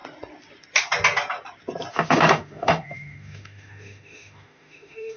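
Handling clatter: a cluster of sharp clicks and knocks about half a second in, then a louder run of knocks around one and a half to two and a half seconds in.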